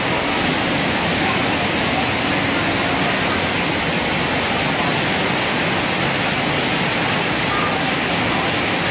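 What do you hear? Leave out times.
Heavy rain pouring down steadily: a dense, even hiss that neither swells nor breaks.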